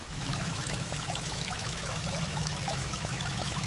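Shallow creek trickling steadily over stones and gravel, with small scattered splashes.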